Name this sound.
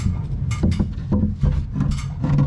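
ladder footsteps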